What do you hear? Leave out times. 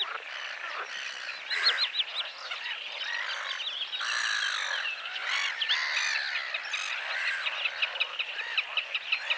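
Spring wetland chorus of frogs and birds: fast pulsed trills and chirps overlap throughout.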